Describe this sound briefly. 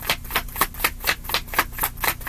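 A tarot deck being shuffled by hand.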